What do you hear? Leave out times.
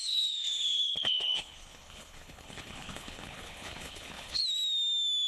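Junior Chico firework fountain burning.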